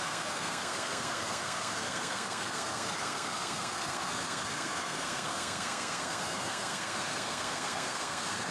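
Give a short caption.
Steady rush of falling water from a waterfall, an even, unbroken hiss with no gaps.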